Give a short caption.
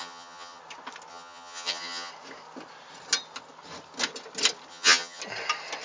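New metal brake line being fed down through a crowded engine bay, clicking, tapping and scraping against engine parts and hoses as it is pushed and worked into place.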